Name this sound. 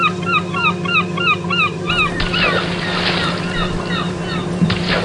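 bird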